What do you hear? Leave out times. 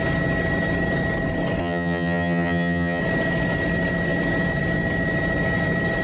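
Helicopter in steady flight, heard from inside the cabin: an even engine and rotor drone with a constant high whine over it.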